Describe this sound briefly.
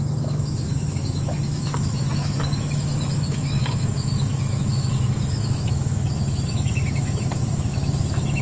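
Insects chirring steadily in a high-pitched chorus over a steady low hum, with scattered faint ticks and rustles.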